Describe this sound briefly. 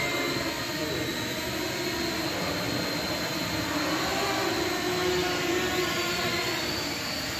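Small quadcopter drone's electric motors and propellers buzzing with a high whine, the pitch rising and falling as the throttle changes.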